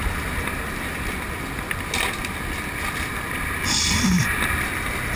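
Mountain bike rolling over a dirt trail, with steady tyre and wind noise and a single click about two seconds in. Near the end come two short hissing bursts as the tyres reach the wet, puddled part of the track.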